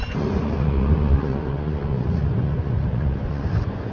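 A steady low rumble of vehicle noise.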